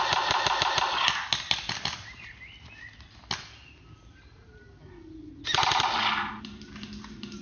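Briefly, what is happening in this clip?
Airsoft M4-style rifle firing through a speaker-based sound device that plays a recorded Colt M4 gunshot effect with each shot.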